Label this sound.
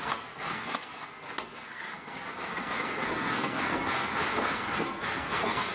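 steam train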